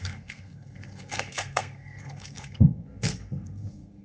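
Clicks and rattles of hard plastic toy-train parts being handled while an AA battery is taken out of the power car's battery compartment, with one louder low thump a little before three seconds in.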